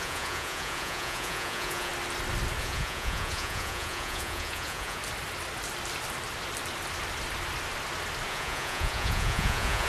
Medium heavy rain 2
background, weather, soundscape, atmos, ambience, atmosphere, rain, atmo, background-sound, ambient